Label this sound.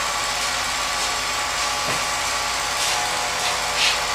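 film projector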